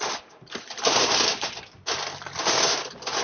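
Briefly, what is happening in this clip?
Aluminium foil crinkling and crackling as it is crimped and pressed down around the rim of a roasting pan, in irregular bursts, to make a tight seal.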